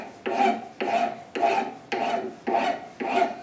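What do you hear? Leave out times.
Hand file scraping back and forth.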